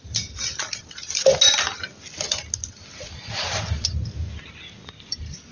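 Dry twigs and firewood sticks handled and pushed into a wood fire under a mud stove: scattered snaps, clicks and rustles, the loudest about a second in.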